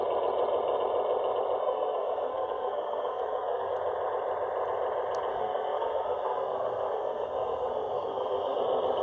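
HO scale Proto Gulf, Mobile & Ohio EMD E7A model locomotives with QSI sound decoders passing close by, their onboard speakers playing a steady diesel engine sound over the rattle of metal wheels on the track.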